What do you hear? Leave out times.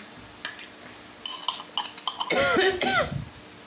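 Steel tumbler and steel bowl clinking and tapping, with a thin metal tool scraping, as freshly ground spice is knocked out of the tumbler into the bowl.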